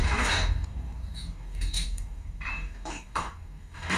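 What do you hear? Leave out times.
Glass bottles and brewing equipment being handled, clinking and knocking against each other in scattered sharp knocks.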